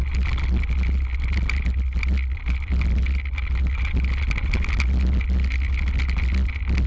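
A hardtail mountain bike riding fast over a rough dirt trail, heard from a camera mounted on the rider or bike: a heavy, constant low rumble of wind and vibration on the microphone, with many quick rattles and clicks from the bike jolting over the ground.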